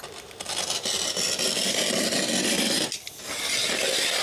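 Utility knife slicing through the backing of artificial turf, a scratchy rasping cut in two long strokes with a short break between them about three seconds in.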